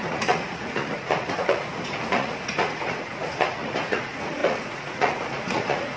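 Thick soy and oyster sauce glaze boiling hard around chicken in a frying pan, bubbling with irregular pops, while a wooden spatula scrapes and taps the pan: the sauce is being reduced until it thickens.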